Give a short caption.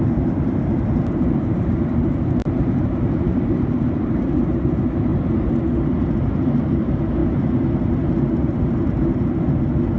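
Aircraft cabin noise in flight: a steady low drone of engines and rushing air that does not change.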